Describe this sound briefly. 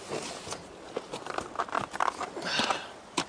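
A steady rushing noise.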